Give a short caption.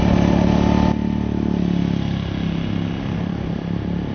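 Small single-cylinder go-kart engine running hard on a lap, its pitch rising and falling again and again as the kart speeds up and slows for turns.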